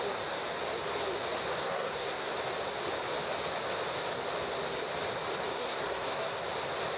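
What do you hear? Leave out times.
Waterfall running at full flow, swollen brown water pouring down stepped rock with a steady, unbroken rushing.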